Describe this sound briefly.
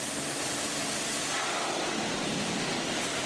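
High-pressure water jet from a pressure washer lance spraying against steel machinery: a steady, loud hiss of spray and splashing water as concrete buildup is washed off.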